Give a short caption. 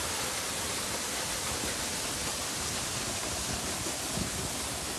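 Waterfall rushing steadily, water falling down a rock face and splashing onto the rocks below.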